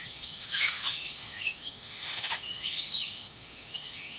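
Insects chirring steadily at a high pitch, with a few short bird chirps now and then.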